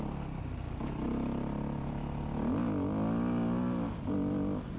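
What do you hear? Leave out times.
KTM motorcycle engine running under way, its revs rising and falling repeatedly as the throttle opens and closes, with a few short drops in level along the way.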